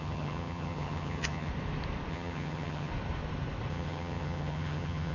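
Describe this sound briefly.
Road traffic.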